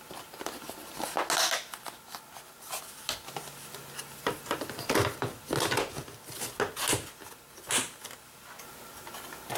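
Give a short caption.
Hard plastic toy track pieces being handled, fitted and snapped together, making irregular clicks, knocks and clatters, some in quick runs.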